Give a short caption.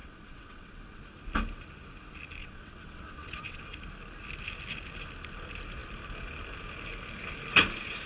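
Nessie roller coaster train climbing its chain lift hill: a steady low rumble from the lift.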